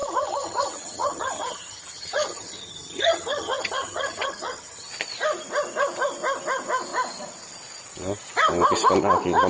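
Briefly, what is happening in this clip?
A steady, high chirring of insects runs throughout.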